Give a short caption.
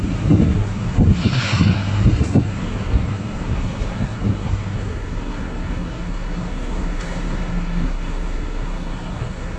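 Steady low rumble of a large covered carpark picked up on a handheld phone.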